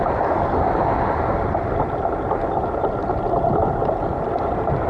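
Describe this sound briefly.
Steady rushing, gurgling water noise, with a few sharp knocks.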